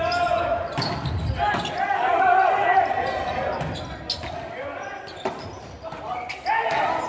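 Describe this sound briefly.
Indoor volleyball rally in an echoing gymnasium: players and spectators shouting and calling over one another, with sharp thuds of the ball being struck.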